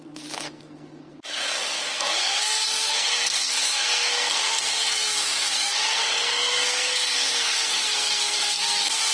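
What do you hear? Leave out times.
Stick welding.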